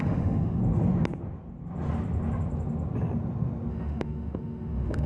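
Basel tram running on its rails, heard from inside the car: a steady low rumble with a few sharp clicks. The rumble drops off briefly about one and a half seconds in, then picks up again.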